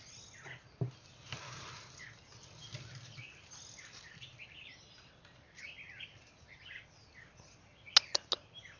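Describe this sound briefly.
Many small birds chirping and calling, a steady stream of short high calls.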